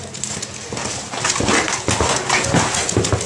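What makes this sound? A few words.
dog paws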